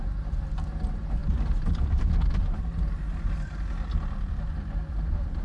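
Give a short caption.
A car driving slowly over an unpaved dirt surface.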